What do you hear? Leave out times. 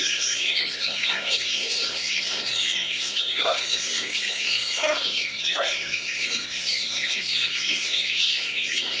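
Caged oriental magpie-robins (kacer) singing, with many songbirds going at once in a dense, continuous chorus of rapid whistles and chirps.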